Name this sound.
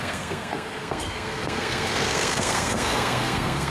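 car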